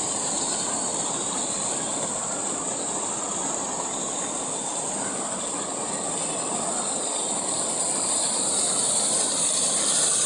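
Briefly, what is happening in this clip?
Steady rushing of a fast mountain river.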